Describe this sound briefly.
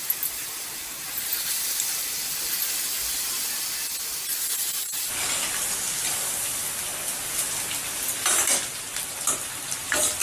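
Batter-coated broccoli florets deep-frying in hot oil in a steel kadai: a steady sizzling hiss.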